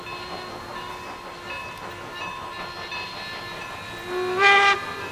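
Steam whistle of Strasburg Rail Road 4-8-0 No. 475 giving one short blast about four and a half seconds in, over the steady rumble of its passenger train rolling away on the curve.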